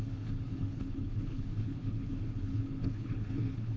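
Small outboard motor idling with a steady low hum.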